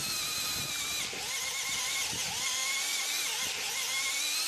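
Aneerpower BL-5120 cordless brushless hammer drill running under heavy load as a step drill bores through metal: a steady high whine from the motor and gearbox. The pitch sags briefly a few times as the bit bites.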